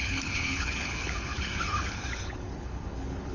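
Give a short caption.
Ultralight spinning reel being cranked to retrieve a spinner.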